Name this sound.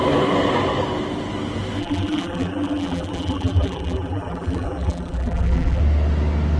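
train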